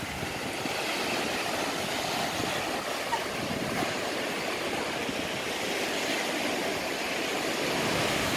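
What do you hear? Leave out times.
Low, gentle sea waves breaking and washing up onto a sandy beach: a steady wash of surf that swells and eases.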